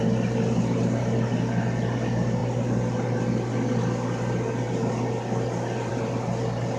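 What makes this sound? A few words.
aquarium pump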